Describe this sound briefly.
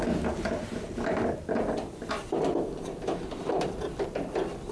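Tumble dryer's sheet-metal side panel being fitted back onto the cabinet.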